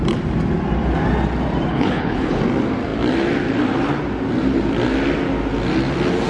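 Several dirt bike engines running and revving, their pitch rising and falling as the bikes ride around and take the jumps.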